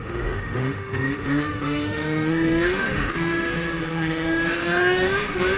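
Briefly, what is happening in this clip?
Arctic Cat M7 snowmobile's two-stroke twin engine running under throttle, its pitch repeatedly climbing and falling as the rider opens and eases the throttle.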